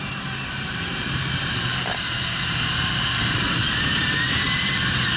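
John Deere 8360RT tractor's six-cylinder diesel working hard under load, pulling an eight-furrow reversible plough through heavy ground. It runs steadily, with a high whine that rises a little about three and a half seconds in, and there are two sharp clicks, one just after the start and one about one and a half seconds in.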